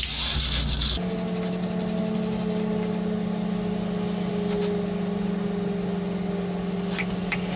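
A short burst of hissing noise, then the hobby servo motors of an Arduino-driven robot arm hum steadily as the arm swings an eyeshadow brush up to the face. A few faint clicks come near the end.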